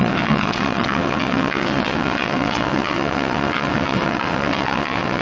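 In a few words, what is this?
dog footsteps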